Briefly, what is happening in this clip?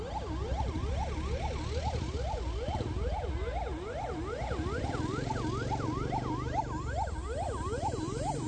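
Police vehicle sirens wailing in a fast warble, pitch swinging rapidly up and down.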